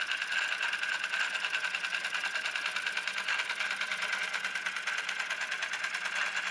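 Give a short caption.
Small twin live steam engine model running fast.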